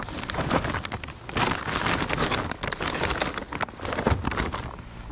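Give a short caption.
Plastic bags and food packaging rustling and crinkling in irregular bursts, with scattered knocks, as discarded goods are rummaged through and handled.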